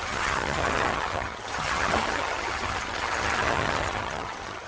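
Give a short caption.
Sea waves washing in.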